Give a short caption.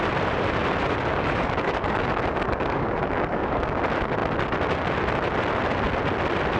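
Wind rushing over the onboard camera microphone of an FPV RC plane gliding with its motor off: a steady rushing noise with no motor whine.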